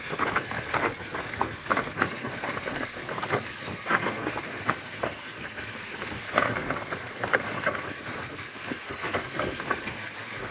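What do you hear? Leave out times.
Passenger train running at speed, heard from an open coach doorway: a steady rush of wind on the microphone over the rolling noise of the wheels on the track, with frequent irregular knocks and clicks.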